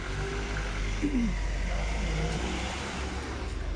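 A motor vehicle passing on the street: a low engine rumble and road noise that swell in the middle and ease off near the end.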